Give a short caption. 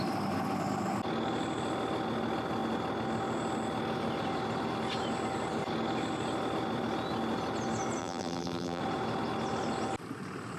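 Pickup truck engine running steadily as it tows a pontoon boat on its trailer up a boat ramp out of the water.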